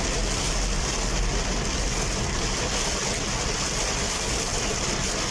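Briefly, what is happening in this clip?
Heavy rain beating on a car's windscreen and roof, heard from inside the cabin over a steady low rumble of the engine and tyres on a wet road.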